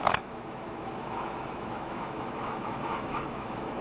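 A kitchen knife cutting through a piece of tuna belly into a wooden cutting board, one short sharp knock of the blade on the board just after the start, over a steady background hum.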